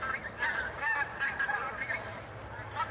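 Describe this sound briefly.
A very large flock of wild geese honking in flight, many overlapping calls.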